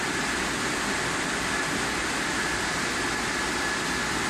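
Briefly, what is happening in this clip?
French fries production line machinery running.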